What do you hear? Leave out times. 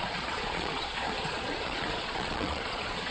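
Small waterfall spilling down stepped bedrock ledges into a creek pool: a steady rush of falling water.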